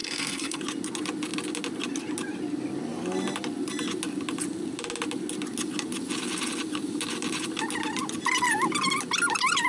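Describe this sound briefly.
Chopped onion and cumin frying in hot oil in a pan: a steady sizzle, with a spoon stirring and scraping against the pan in many quick clicks.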